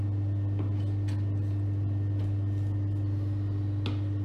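A steady low hum, with a few faint clicks and taps of a filleting knife against a plastic cutting board as a lemon sole fillet is trimmed; one sharper tick comes about three and a half seconds in.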